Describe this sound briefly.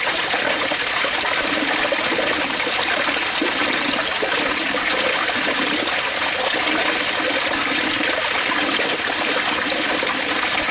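Steady running water, like a trickling stream, unbroken throughout.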